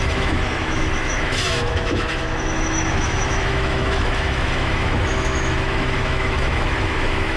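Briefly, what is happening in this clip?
Bells 4000 firewood processor running, heard from inside its cab.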